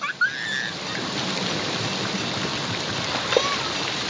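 Water jets at a splash pad spraying and splashing onto the pool surface, a steady rush that starts about a second in.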